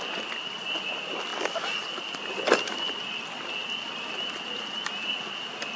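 Steady high-pitched chorus of calling frogs or insects, with a sharp click about two and a half seconds in and a few fainter clicks.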